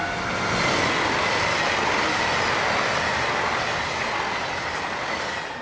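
JR Hokkaido KiHa 283 series diesel express train passing through a station at speed: a loud rush of wheels and engines that swells about half a second in, holds steady, and fades near the end.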